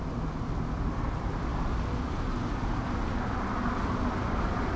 Traffic on Las Torres avenue during COVID-19 in phase 2 in León, Guanajuato. Mexico. In front of the Plaza Mayor shopping center.
This is a busy avenue. Although in this quarantine the difference in vehicular flow on this road is very noticeable.
(I stopped to record this while I was going to buy my mouth covers.)
I made this recording on April 14th, 2020, at 5:35 p.m.
I used a Tascam DR-05X with its built-in microphones and a Tascam WS-11 windshield.
Original Recording:
Type: Stereo
Esta es una avenida con mucho tráfico. Aunque en esta cuarentena sí se nota mucho la diferencia de flujo vehicular en esta vía.
(Me detuve a grabar esto mientras iba a comprar mis cubrebocas.)
Esta grabación la hice el 14 de abril 2020 a las 17:35 horas.
Guanajuato, México, 14 April